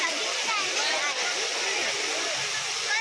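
Fountain jets spraying into a lake, a steady rush of falling water, under the chatter of many people's voices; one louder, high voice rises above the crowd near the end.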